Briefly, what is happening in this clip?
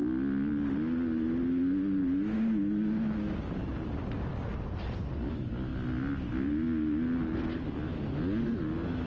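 Dirt bike engine heard from on board while riding a motocross track, the revs climbing and dropping again and again as the rider accelerates, shifts and rolls off the throttle.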